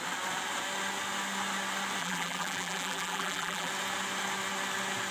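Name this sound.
blender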